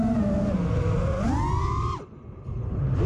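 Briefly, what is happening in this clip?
FPV racing miniquad's motors and propellers whining, heard from the onboard camera, the pitch rising and falling constantly with the throttle over a rush of air.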